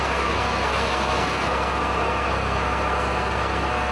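Engine of a site machine running steadily at a constant speed, as when it is holding a suspended load.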